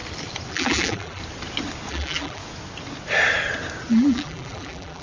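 A person biting into a piece of food, a sharp crunch about a second in, then chewing.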